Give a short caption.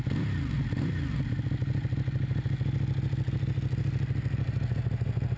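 Ducati Panigale 899's 898 cc Superquadro V-twin idling while it warms up after a cold start, a rapid, even pulsing exhaust beat.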